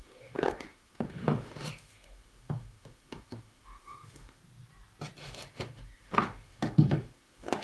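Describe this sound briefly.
Hands handling and opening a cardboard smartphone box: irregular short scrapes, taps and rustles as the seal stickers are broken and the sleeve slides off.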